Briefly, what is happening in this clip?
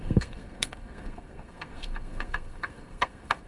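Irregular light clicks and ticks from a hand Torx screwdriver turning long screws out of the plastic base of a Rodecaster Pro II audio mixer.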